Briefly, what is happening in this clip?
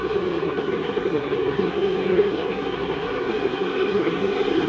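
ZDM-3 narrow-gauge diesel locomotive approaching slowly, its engine running steadily and growing louder as it nears.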